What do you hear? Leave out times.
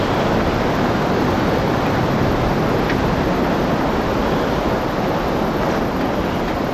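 Steady rush of a fast glacial river.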